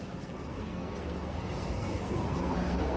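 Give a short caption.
Street traffic: the low hum of motor vehicle engines, growing steadily louder.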